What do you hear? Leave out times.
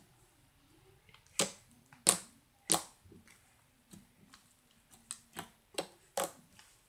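Black slime being pressed and poked with fingers, giving sharp pops and clicks, about eleven in all.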